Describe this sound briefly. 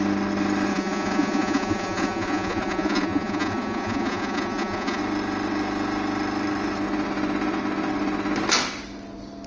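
Profitec Go espresso machine's vibratory pump buzzing steadily as it pulls an espresso shot.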